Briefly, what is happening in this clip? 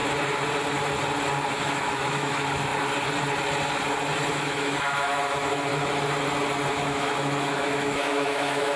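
The twin Allison T56 turboprop engines of an E-2C Hawkeye running with propellers turning: a steady drone of several held tones over a rushing hiss.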